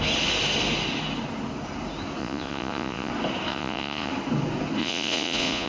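A person breathing out slowly twice, about five seconds apart, each breath a soft hiss lasting under a second.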